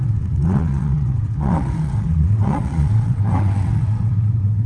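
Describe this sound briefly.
Drag-race car engine idling loudly.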